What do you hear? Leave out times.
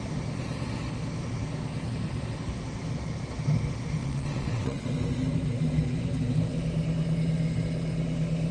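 Bambu Lab P1S 3D printer printing: a steady mechanical whir from its fans, with the stepper motors humming in tones that change as the print head's moves change.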